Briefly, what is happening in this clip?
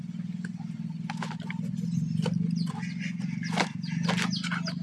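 A utility knife blade paring the cut face of a sancang bonsai stem: a run of short, irregular scraping clicks as thin shavings come off the wood. A steady low hum runs underneath.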